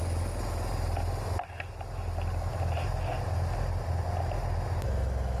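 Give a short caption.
BMW R 1200 GS boxer-twin motorcycle engine running under way.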